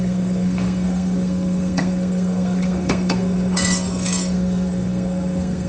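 Large metal spoon stirring a stainless steel pot of stew, with a few sharp clinks of metal on the pot between about two and three and a half seconds in and a brief rattling clatter just after, over a steady low hum.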